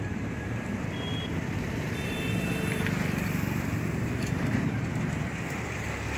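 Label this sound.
road traffic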